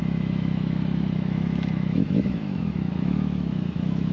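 Motorcycle engine idling steadily, with a brief rise and fall in engine pitch about two seconds in.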